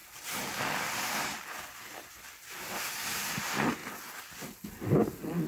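HDX sponge squeezed and kneaded by gloved hands in thick soap suds: wet squelching and foam crackle coming in slow swells, with a louder squelch near the end.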